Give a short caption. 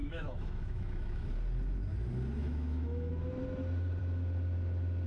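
Kioti RX7320 tractor's four-cylinder diesel engine heard from inside the cab, working hard as the front loader pushes a heavy slash pile of logs and brush. Its pitch sags and recovers several times as the load comes on and eases.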